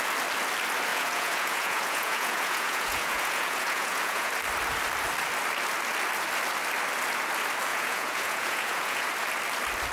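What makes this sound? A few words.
applause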